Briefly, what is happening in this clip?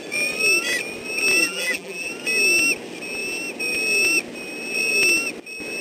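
Bald eagles calling: bursts of high, thin, chirping notes in quick runs of several notes, repeated many times. Lower falling notes sound beneath them over a steady outdoor hiss.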